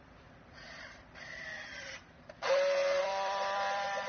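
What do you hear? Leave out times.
Handheld battery-powered strapping tool working on a plastic strap around a bale.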